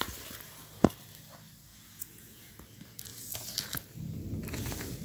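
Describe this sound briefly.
Handling noise from a phone being moved: scattered clicks and knocks.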